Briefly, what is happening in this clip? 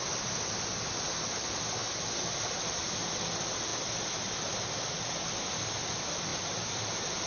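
Waterfall and mountain stream rushing: a steady, even hiss of falling water.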